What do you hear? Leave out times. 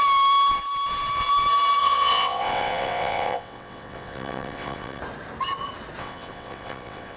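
Locomotive whistle sounding.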